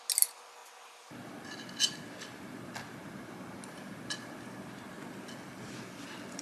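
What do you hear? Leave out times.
Light kitchen handling.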